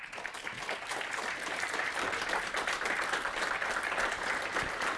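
Audience applauding: many hands clapping in a dense patter that swells quickly at the start, then holds steady.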